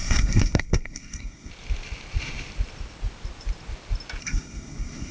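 Several sharp knocks and clatter in the first second as a person moves about on a wooden dock, then quieter, irregular low thumps.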